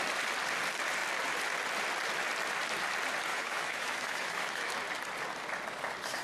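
A large arena crowd applauding at the close of a boxing round, dying away near the end.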